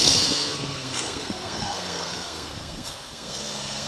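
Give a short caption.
Engine of an off-road 4x4 trial vehicle revving again and again, its pitch rising and falling in repeated surges as it works through a dirt section, with scattered knocks and clicks.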